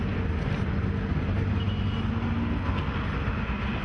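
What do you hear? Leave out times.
Passenger train rolling slowly through a station yard: a steady, loud low rumble.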